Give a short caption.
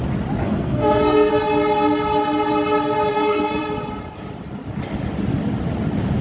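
Passenger train running, with a steady rumble of wheels on the track, heard from a carriage.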